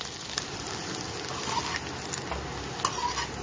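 Mutton muthiya (meatballs) shallow-frying in a little oil in a kadhai, sizzling and crackling steadily, with a few short knocks of the ladle as they are turned.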